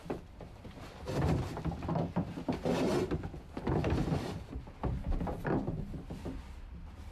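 Handling noise as a mannequin is dressed in a tulle petticoat: fabric rustling, with a few light knocks and thumps at irregular intervals.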